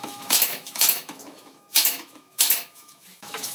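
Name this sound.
nail gun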